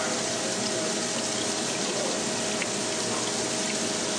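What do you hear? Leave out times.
Amada Wasino Meister V3 CNC surface grinder running under flood coolant while grinding a punch. A steady rush of coolant sounds over a constant machine hum.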